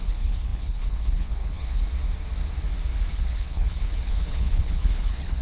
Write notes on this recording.
On the coast, Sound of the waves